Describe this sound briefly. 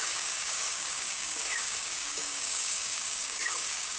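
Sliced ash gourd frying in a karahi.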